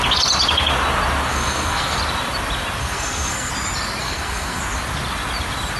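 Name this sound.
bird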